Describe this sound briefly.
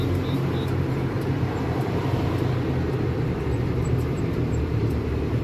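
Diesel engine of a yellow construction vehicle running steadily under way, a loud, even low rumble heard from inside its cab.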